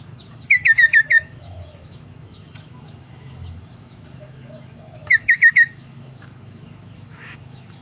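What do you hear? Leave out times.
Chestnut-capped babbler (kaso-kaso) singing.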